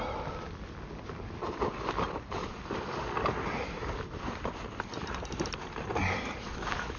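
Fishing reel working during the fight with a hooked cod, with a short run of rapid, loud clicks near the end.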